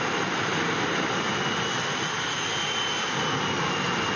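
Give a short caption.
Jet truck's Allison J33 turbojet engine running flat out in a loud, steady roar. A high whine over it wavers slowly up and down in pitch.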